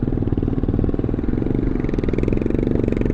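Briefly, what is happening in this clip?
Motorcycle engine running steadily under load as it climbs a steep, rough off-road track.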